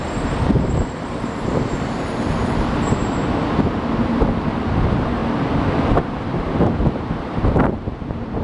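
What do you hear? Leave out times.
JR Kyushu 800 series Shinkansen train moving along the station platform: a steady rumble and rush of wheels and air, with a low hum throughout.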